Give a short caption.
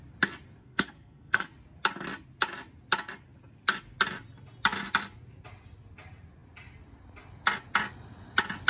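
Hand hammer tapping a piston down into a cylinder bore of a cast-iron six-cylinder diesel engine block.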